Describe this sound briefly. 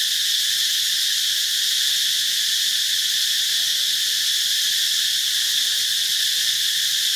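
Steady, high-pitched chorus of insects, unchanging throughout.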